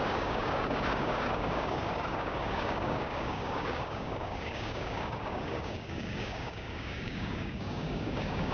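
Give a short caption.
Wind blasting the microphone and water rushing past a speedboat running fast across open sea, a loud, dense noise that swells and eases.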